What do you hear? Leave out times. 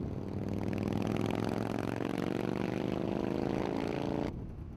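Cruiser motorcycle engine accelerating.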